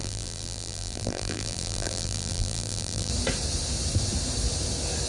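A tire iron clinking and knocking a few times against a 19.5-inch steel truck wheel as the tire is levered off the rim by hand, the loudest knock near the end. A steady high hiss runs underneath.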